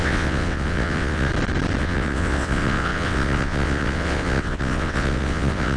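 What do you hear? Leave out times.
Royal Enfield Continental GT 650's parallel-twin engine running steadily at highway speed, mixed with wind rushing over the action camera's microphone.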